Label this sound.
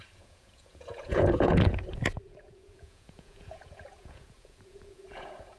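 underwater water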